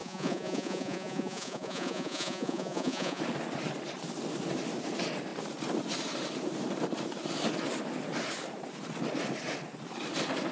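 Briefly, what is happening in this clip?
Wind buffeting the action camera's microphone while riding fast down a snow slope, mixed with the hiss and scrape of the rider's edges on the snow.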